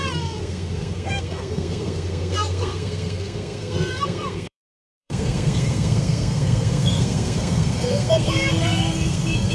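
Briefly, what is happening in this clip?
A vehicle engine idling steadily while a child gives high, falling squeals; after a cut, a train running through a railway level crossing with a loud, continuous rumble.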